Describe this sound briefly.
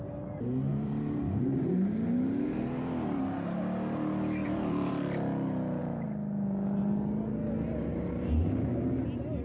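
Sports-car engines revving hard and accelerating away one after another, their pitch sweeping up and falling back again and again.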